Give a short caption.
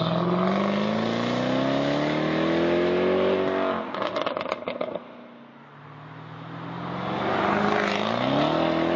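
Sports car engine accelerating hard: a short blip.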